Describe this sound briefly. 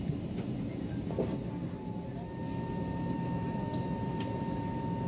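Steady low hum of an airliner cabin parked at the gate.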